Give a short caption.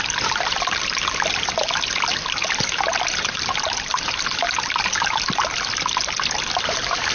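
Small stream running over rocks, a steady trickling babble with fine splashes throughout.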